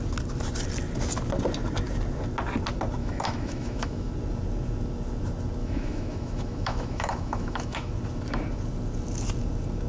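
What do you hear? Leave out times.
Handling noise at a laptop.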